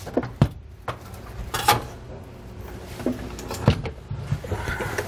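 Fifth-wheel landing gear leg assembly being worked back and forth and lifted out of its mount: irregular metal clunks and knocks, with a couple of short scrapes or squeaks.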